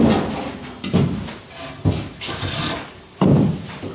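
Rough-sawn wooden boards being handled and set down: a series of wooden knocks and scrapes about a second apart, the loudest thump near the end.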